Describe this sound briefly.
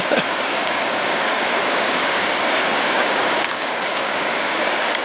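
Steady rushing of running water, with a few faint ticks over it.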